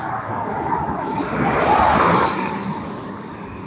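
A car passing on the road, its noise swelling to a peak about two seconds in and then fading away.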